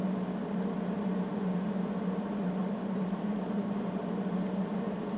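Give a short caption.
TIG (argon) welding on a small steel knife part, filling a hole.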